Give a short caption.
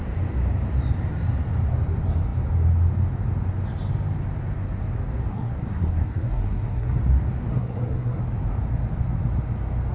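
Steady outdoor background noise, a low rumble and hiss, with a few faint short high chirps.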